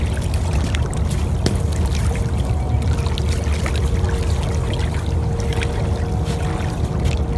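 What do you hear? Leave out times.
Wind rumbling on the microphone over choppy river water lapping at the bank.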